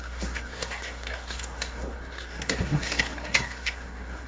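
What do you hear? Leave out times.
Origami paper crinkling and rustling as it is folded and creased by hand: faint, irregular crackles and small clicks.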